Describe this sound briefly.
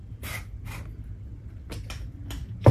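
Handling noise from collapsible aluminium trekking poles: sharp clicks and knocks as the folding sections are snapped together and the locks worked.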